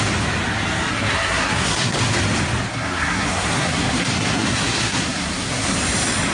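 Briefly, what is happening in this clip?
Double-stack container well cars of a Union Pacific freight train rolling past at close range. Steel wheels rumble steadily on the rails.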